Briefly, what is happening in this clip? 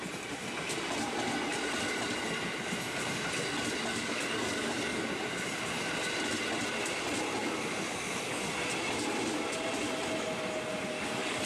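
JR 205 series electric commuter train running past close by.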